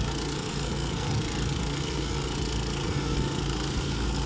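A small engine running steadily at an even, unchanging pitch.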